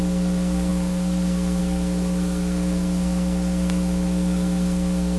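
Steady mains hum: a low electrical buzz with a stack of overtones, unchanging throughout, on the audio track of an old videotape recording.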